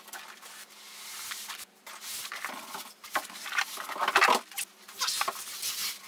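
Cardboard carton and foam packing blocks scraping and rustling against each other as a boxed 3D printer is pulled out of its shipping box, in several scrapes with short pauses between them.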